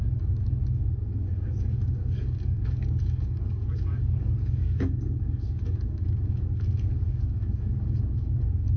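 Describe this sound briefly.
Boat engine running with a steady low rumble under indistinct voices of people on deck.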